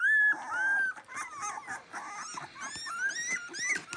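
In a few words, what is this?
puppy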